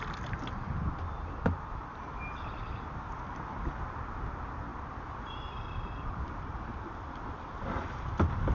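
Steady outdoor ambience on a lake from a kayak: wind rumbling on the microphone over water noise, with a single sharp knock a little under one and a half seconds in and faint high chirps twice.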